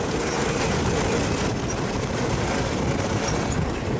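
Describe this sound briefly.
Go-kart's small single-cylinder engine running hard at speed through a torque converter belt drive, its pitch rising early on as it picks up speed.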